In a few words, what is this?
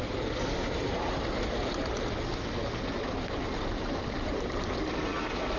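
water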